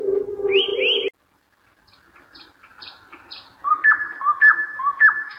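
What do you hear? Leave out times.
Birdsong.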